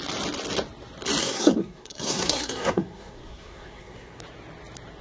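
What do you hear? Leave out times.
TruXedo TruXport soft roll-up tonneau cover being unlatched and rolled up by hand.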